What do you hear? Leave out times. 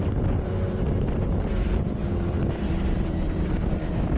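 Yamaha Bravo snowmobile's two-stroke engine running at a steady speed over track and snow noise.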